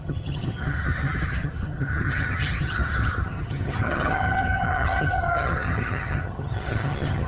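A rooster crowing once, faint: one drawn-out call about halfway through, held on a steady pitch for about a second and a half.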